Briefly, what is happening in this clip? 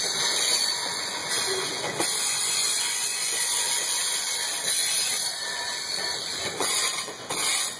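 A mixed freight train of boxcars, hoppers and gondolas rolling steadily past, its steel wheels rumbling on the rails with occasional clicks over the joints.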